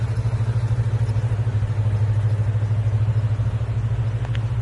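A vehicle engine running steadily at low revs: a low, even hum with a fast regular pulse. There is a faint click about four and a half seconds in.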